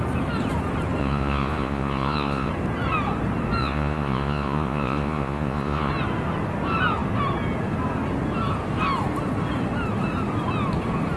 The songs of the seagulls during their evening congregation over the Royal Pavilion. The occasional rattle that can be heard to the left comes from the leaves of a nearby palm tree.
The City of Brighton and Hove, UK, 31 March 2015, ~19:00